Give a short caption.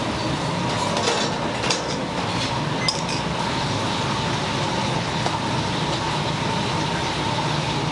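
Restaurant kitchen noise: a steady mechanical hum.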